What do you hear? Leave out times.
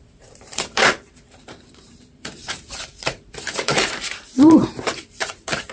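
Tarot cards being handled and laid down on a cloth.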